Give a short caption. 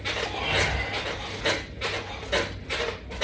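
Steady reps of a resistance-band pull-down crunch.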